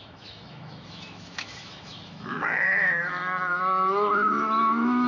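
A long, drawn-out animal cry starting about two seconds in. It holds a steady pitch for about three seconds, then drops sharply in pitch as it ends.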